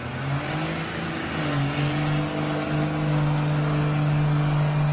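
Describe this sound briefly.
Dodge Ram pickup's 5.9 Cummins inline-six turbo diesel at full throttle, pulling a weighted sled.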